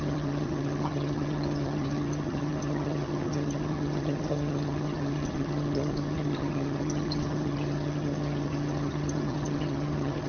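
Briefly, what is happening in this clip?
Aquarium water trickling and bubbling, with many small drips and pops over a steady low electric hum.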